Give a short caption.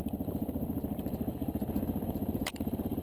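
2009 Honda CRF230L's single-cylinder four-stroke engine running under way.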